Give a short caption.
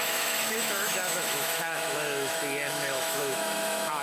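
High-speed spindle on a Grizzly G0705 mill engraving a metal medallion: a steady, multi-tone whine from the spindle, with shifting, gliding whirs from the machine's axis motion as the cutter traces the design.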